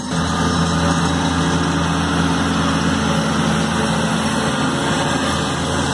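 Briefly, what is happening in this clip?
Case MXM 120 tractor's diesel engine running steadily under load while pulling a slurry tanker and injector across grassland. The sound shifts abruptly in level and tone a few times.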